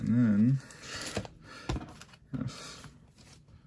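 A person hums briefly near the start. After it come soft rustles and a few light taps of a trading card being handled and slipped into a plastic card sleeve.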